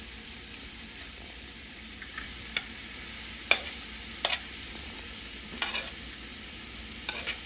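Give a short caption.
A spatula scraping and tapping around a nonstick frying pan as mint leaves fry and sizzle.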